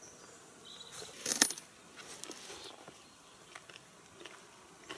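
Tableware and cutlery clattering: one sharp clink about one and a half seconds in, then scattered lighter clicks of a fork and plastic cups and plates.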